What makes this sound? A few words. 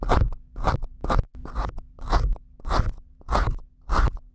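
kinetic sand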